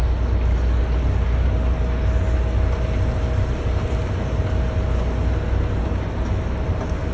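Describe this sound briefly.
Steady low engine rumble with a faint constant hum over it, unchanging throughout.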